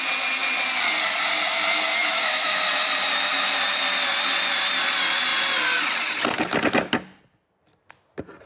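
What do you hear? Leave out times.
Xiaomi Mijia electric screwdriver's motor and gearbox running steadily under load, driving a self-tapping, drill-tipped screw into hard old wood.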